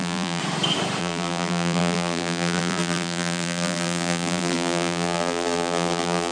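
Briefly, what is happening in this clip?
Vehicles driving through a flooded road: the swish of tyres through standing water.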